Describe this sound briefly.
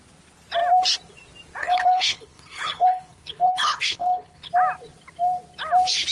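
Caged birds calling.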